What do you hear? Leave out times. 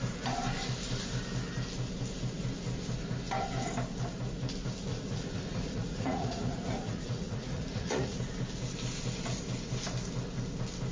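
Oil sizzling in a non-stick frying pan while a metal spatula lifts out the fried slices.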